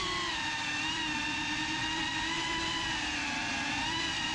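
GEPRC Cinelog 35 cinewhoop's brushless motors and ducted propellers whining in flight, heard from the onboard camera. The pitch rises at the start, then holds nearly steady with small dips and swells.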